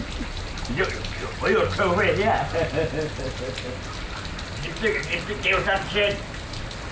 泰雅商號, 大同鄉崙埤村 - Rainy Day
In a small shop doorway, Rainy Day, Thunderstorm, Small village, Traffic Sound, At the roadside
Sony PCM D50+ Soundman OKM II